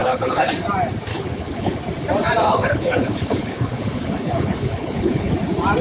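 Steady rushing roar of the Bhagirathi river in spate, with snatches of people's voices over it at the start and about halfway through.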